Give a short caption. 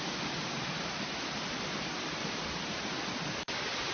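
Darbat waterfall's white water pouring over a rock lip close at hand: a steady, full rush of falling water.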